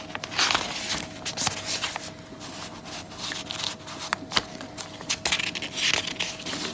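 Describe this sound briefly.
Paper pages of a handmade junk journal being turned one after another: repeated irregular rustles and flaps of paper, over a faint steady hum.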